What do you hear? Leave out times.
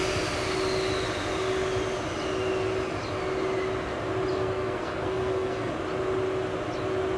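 EF81 electric locomotive moving slowly with its container wagons, giving a steady hum.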